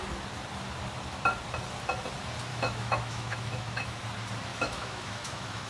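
Camshaft being slid by hand out of a GM 6.0-litre LQ4 V8 block, its lobes and journals giving scattered light metallic clinks and ticks against the cam bearings, over a steady low hum.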